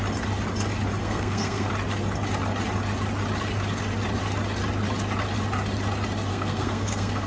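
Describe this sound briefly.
Wire whisk beating egg yolks and sugar in a stainless steel bowl while hot milk is poured in to temper the custard, with light scattered clicks of the whisk against the metal. Under it runs a steady low machine hum, the loudest thing heard.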